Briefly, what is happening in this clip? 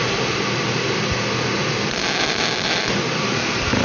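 Two tack welds made with a MIG (GMAW) gun on a butt joint, using solid wire and argon-CO2 shielding gas.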